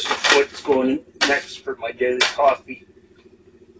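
Crinkling of a paper coffee bag as it is handled and set down, mixed with bursts of a voice during the first three seconds, over a faint steady hum.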